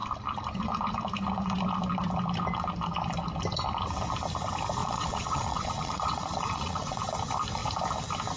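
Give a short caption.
A countertop hot water dispenser pours a thin, continuous stream of water into a glass mug, splashing steadily as the mug fills.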